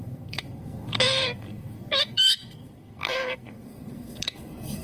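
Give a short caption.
Male Indian ringneck parakeet (rose-ringed parakeet) calling.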